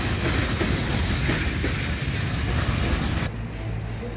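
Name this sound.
freight train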